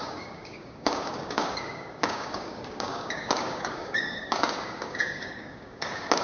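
Badminton rackets striking shuttlecocks on neighbouring courts: sharp, irregular knocks, several in each second or two, mixed with short squeaks of shoes on the court mats.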